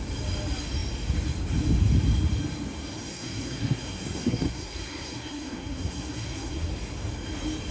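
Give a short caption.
Double-deck Waratah electric trains moving slowly through the tracks, their wheels squealing in high thin tones over a low rumble.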